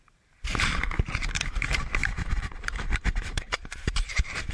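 Handling noise on a GoPro Hero 3 camera as it is picked up by hand: fingers grip and rub against it, giving a dense run of clicks, knocks and scrapes that starts suddenly about half a second in.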